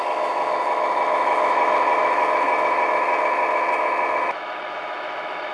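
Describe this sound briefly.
Tamiya Globe Liner RC truck's MFC-01 sound unit playing a simulated truck engine sound through its small speaker, steady in pitch.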